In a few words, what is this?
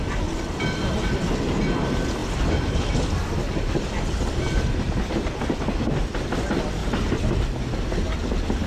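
steam train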